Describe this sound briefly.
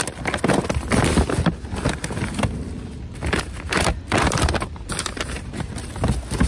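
Plastic trash bags and a plastic mailer rustling and crinkling irregularly as gloved hands rummage through them, with small clinks of jewelry being handled.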